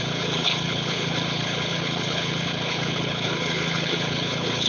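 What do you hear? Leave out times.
Gravely 5640 walk-behind tractor's 12 hp Kohler engine running steadily under load while its stump-grinder wheel cuts into a tree stump, with occasional sharp knocks from the cutter teeth and flying chips.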